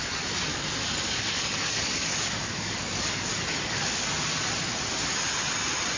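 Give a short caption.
R68 subway train standing at the platform with its equipment running: a steady hum and rushing hiss.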